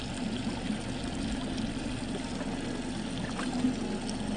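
Water lapping and trickling against a fishing boat's hull, over a steady low hum, with a faint knock about four seconds in.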